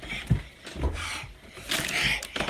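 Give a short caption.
A boy's wordless pained sounds: falling moans and sharp, hissing breaths, a reaction to the burn of spicy food in his mouth.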